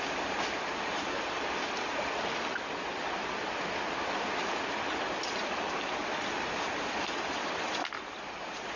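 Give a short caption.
Steady rushing of a nearby stream, with a few sharp snaps and clicks of twigs and brush being trodden and handled.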